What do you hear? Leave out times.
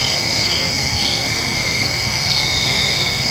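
Insect chorus.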